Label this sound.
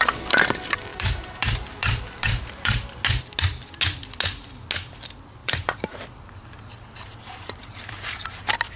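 knocking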